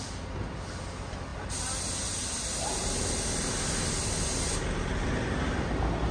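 Truck-mounted crane's engine and hydraulics running steadily, getting louder about three seconds in, with a loud hiss of air from just before two seconds in to about five seconds.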